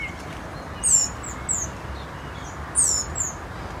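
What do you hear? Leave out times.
Small aviary finches chirping: many short, high call notes scattered throughout, some sliding down in pitch.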